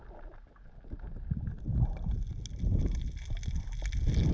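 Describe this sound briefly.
Muffled underwater sound picked up through an action camera's waterproof housing as a diver swims: an uneven low rumble of moving water that swells and fades, with a few sharp clicks.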